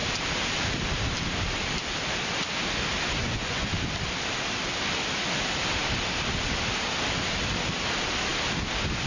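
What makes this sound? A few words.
noise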